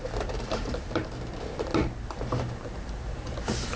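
A few faint clicks and rustles of multimeter test leads and probe plugs being handled, over a steady low hum.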